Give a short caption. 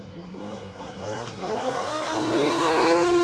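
Rally car engines worked hard at high revs, their pitch climbing and dropping through gear changes as the cars pass.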